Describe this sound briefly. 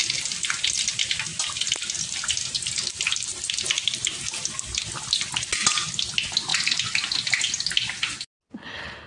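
Pork belly deep-frying in hot oil in a wok.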